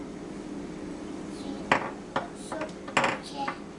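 Utensil knocking and clicking against a plastic food processor bowl while homemade peanut butter is scraped out: a handful of short sharp knocks from about two seconds in, the loudest around three seconds. A steady low hum runs underneath.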